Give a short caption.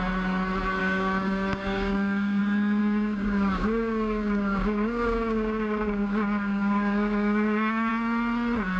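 A 50cc race bike's engine held at high revs under full throttle. Its pitch drops sharply and climbs again a few times, at gear changes.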